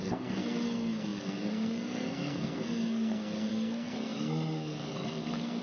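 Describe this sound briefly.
Lamborghini Murciélago V12 idling steadily.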